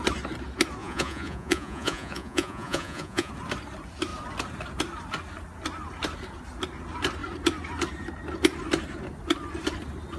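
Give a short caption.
Commercial automatic donut machine running.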